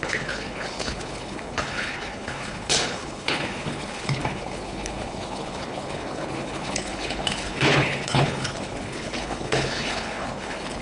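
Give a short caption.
Spatula stirring a pan of simmering sauce, with repeated sharp knocks and clinks of the utensil against the pan. The sauce is being thickened with a cornstarch slurry.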